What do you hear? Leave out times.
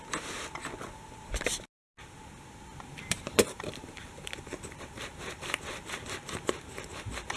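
Plastic toy train wheels rolling and scraping on a cardboard-and-felt track under a pushing hand: faint, irregular clicks and scratches.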